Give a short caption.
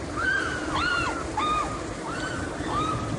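Mute swan cygnet calling.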